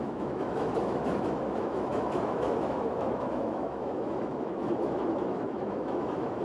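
Narrow-gauge open-air passenger train running along the track, heard from inside the open carriage: a steady rumble of wheels on rail with faint scattered ticks.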